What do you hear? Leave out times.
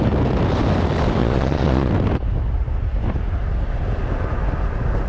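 Wind buffeting the microphone over the rumble of a vehicle driving on the road.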